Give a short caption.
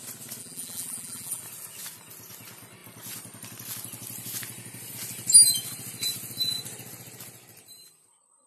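A small engine running steadily.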